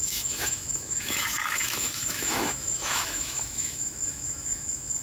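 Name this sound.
hand digging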